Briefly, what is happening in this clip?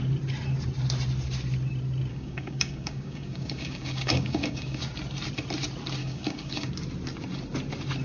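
Screwdriver turning screws out of a rusted diecast model car chassis: irregular small clicks and gritty scraping of metal on metal.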